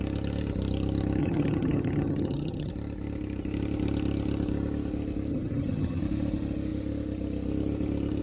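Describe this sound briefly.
Yamaha FZ600's inline-four engine idling steadily through a short slash-cut aftermarket muffler. Late on, a couple of quick throttle blips push the revs up and let them fall back, and the idle sags briefly before settling again.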